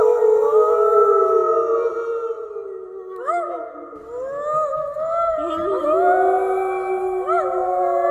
Sound effects > Animals
I voice acted all the wolves at my home studio with Blue Snowball microphone. For God's Glory! Edited with Audacity .